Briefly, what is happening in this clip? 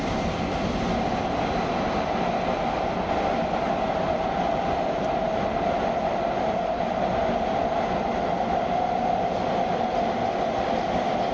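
Tobu 9050 series electric train running at steady speed, with a steady motor-and-gear hum over wheel and rail noise.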